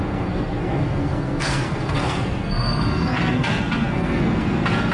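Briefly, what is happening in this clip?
A heavy engine or machinery running with a steady low rumble.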